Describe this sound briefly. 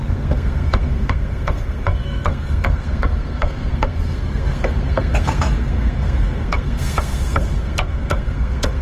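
Meat cleaver chopping braised pork and roast duck on a round wooden chopping block.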